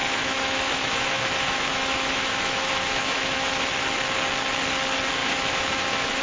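Steady hiss with a constant electrical hum made of several fixed tones, the noise of an analog FPV video link's recorded audio channel. It does not change with the aircraft's speed.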